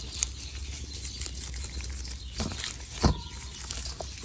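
Gloved hand tossing and pressing seasoned raw chicken thighs in a stainless steel bowl: soft wet slaps and pattering over a low steady hum. About three seconds in, one louder thump as a piece hits the bowl, which rings briefly.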